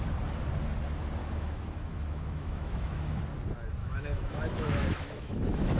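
Wind buffeting the microphone at the bow of a moving motorboat, over a low steady engine rumble and water noise.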